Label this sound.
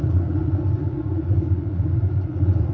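tram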